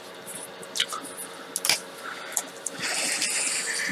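A Spectrum Noir alcohol marker: its cap pulled off with one sharp click about two seconds in, then its nib rubbing faintly on paper from about three seconds as colouring begins.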